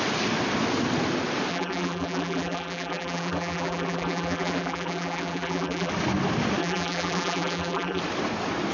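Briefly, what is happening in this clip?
Small sea waves washing in and breaking over rocks and a rocky cliff foot: a continuous rush of surf that swells and eases with each wave.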